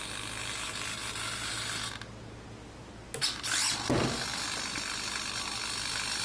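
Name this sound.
landing gear retract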